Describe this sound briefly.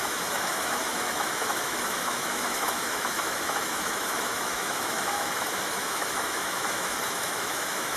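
Steady heavy rain falling, a dense even hiss with scattered drop patters.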